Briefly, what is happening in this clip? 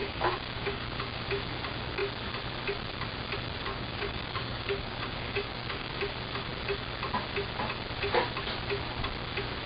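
Seth Thomas round 8-day time-and-strike mantel clock movement ticking steadily, its escapement driving a pendulum that is still building up from its minimum starting swing toward its full running arc. The ticks are faint and evenly spaced.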